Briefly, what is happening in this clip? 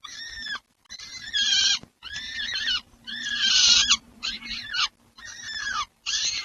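Two-week-old peregrine falcon chicks giving shrill begging calls while being fed.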